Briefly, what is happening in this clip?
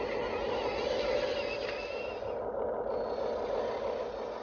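Radio-controlled excavator and dump truck working: the steady whir of small electric motors and gears.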